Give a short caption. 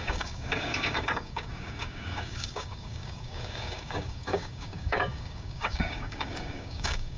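Irregular metal clinks and clanks of hand tools and bolts being handled during work on a car's rear differential.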